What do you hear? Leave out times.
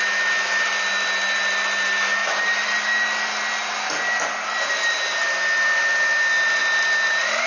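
Star-Light ASBC-2040WR cordless stick vacuum running steadily in its low power mode, a steady motor whine.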